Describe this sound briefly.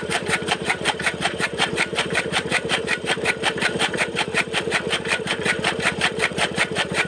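Small petrol engine running steadily, belt-driving a flywheel chaff cutter (toka) as green fodder is fed in and chopped. The sound is an even, fast pulse that does not let up.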